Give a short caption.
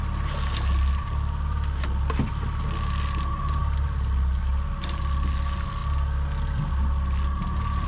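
Boat engine running steadily, with a deep rumble and a thin constant whine. Several brief hissing rushes come over it.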